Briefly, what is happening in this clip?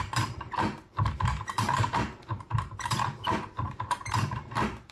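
Irregular, rapid metallic clicks and taps of a lever-lock pick working the levers inside an opened Fiam Iseo 6+6 lever lock, as the levers are lifted and set one by one.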